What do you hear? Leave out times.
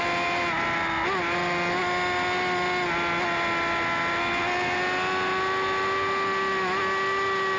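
Superbike engine running hard at high revs.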